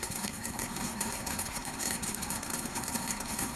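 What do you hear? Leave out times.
Steam distiller running: a steady fast rattle over a low hum.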